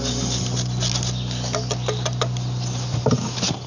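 Light, uneven scraping and ticking from a block of parmesan being grated on a flat hand grater, with one sharper click about three seconds in, all over a low steady hum.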